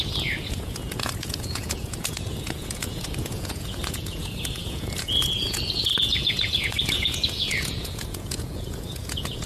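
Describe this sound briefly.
Campfire crackling and popping with sharp irregular snaps over a low steady rumble.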